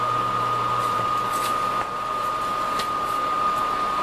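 Little Giant VCM-15UL condensate pump running, a steady whirring with a constant high whine, as it pumps water out through its discharge line. A lower hum drops out about a second in.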